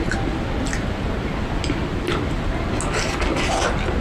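Chewing and mouth clicks of someone eating, a few sharp scattered clicks over a steady low hiss.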